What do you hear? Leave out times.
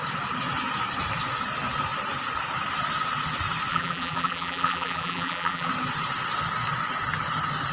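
Steady low rumble and hiss with a steady high-pitched whine over it, a mechanical or traffic-like background noise.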